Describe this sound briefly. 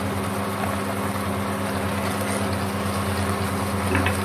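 Steady electric hum from the hob under a frying pan of curry sauce.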